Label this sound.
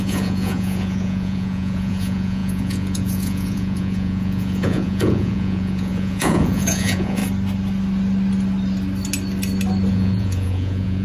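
metal handling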